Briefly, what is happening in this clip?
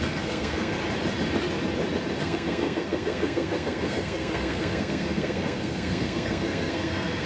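Loaded grain hopper cars of a Union Pacific freight train rolling past in a steady rumble, with wheel clicks over the rail and a thin steady high squeal from the wheels.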